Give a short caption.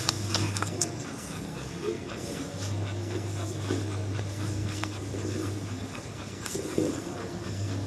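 A Labrador dog panting rapidly and rhythmically with its mouth open, over a steady low hum.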